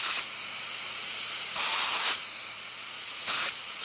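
High-speed dental handpiece with its air-water spray running, giving a low steady hiss with three short, louder bursts of hiss: at the start, about two seconds in, and near the end.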